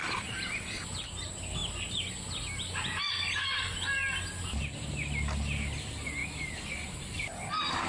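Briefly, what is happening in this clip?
Outdoor birdsong: many small birds chirping and calling.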